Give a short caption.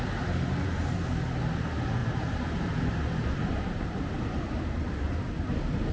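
JR Shikoku 2700 series diesel multiple unit running past, its diesel engines giving a steady low drone over the rolling noise of the train.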